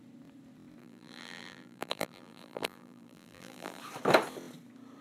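Handling of a padded camo soft gun case and the shotgun on it: a brief rustle, three sharp clicks, then a longer scraping rustle with a loud knock near the end, over a low steady hum.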